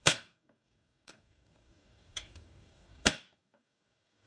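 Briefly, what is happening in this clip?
Small hammer tapping a metal patchbox hinge piece over a brass bar held in a vise, bending it to shape: about twenty sharp taps, irregularly spaced with short pauses between them.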